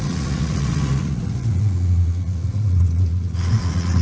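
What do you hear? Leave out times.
Steady low engine rumble.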